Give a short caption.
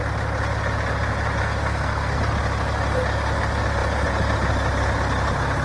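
2006 Kenworth T600 truck tractor's diesel engine pulling closer and growing louder.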